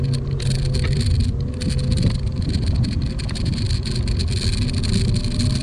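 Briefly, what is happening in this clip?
AOVO electric scooter riding along asphalt: a steady low rumble from the tyres and wind.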